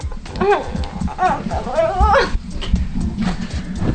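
A person's high-pitched, wordless vocal sounds that glide up and down in pitch, twice, over low rumbles and knocks from a handheld camera being moved.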